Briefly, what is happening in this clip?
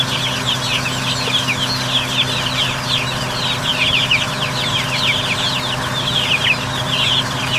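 A large brood of young chicks peeping continuously: many short, high, downward chirps overlapping, over a steady low hum.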